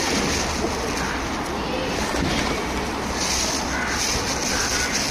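Feral pigeons in a feeding flock cooing low, over a steady outdoor background hum.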